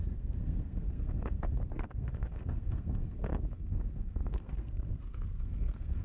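Heavy wind buffeting on an action camera's microphone as a mountain bike rides fast downhill, with a few sharp knocks and rattles from the bike over bumps in the trail.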